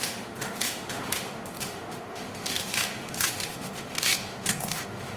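Dry, crisp romaine lettuce leaves being torn by hand: a quick, irregular series of crackling rips.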